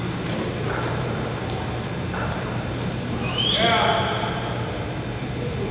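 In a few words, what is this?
horse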